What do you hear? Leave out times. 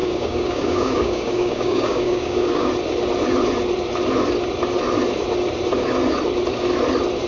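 Grizzly G0602 bench lathe running with its spindle turning a metal workpiece while a hand file is held against the spinning part to break the edge.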